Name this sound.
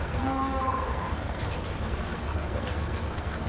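bird, water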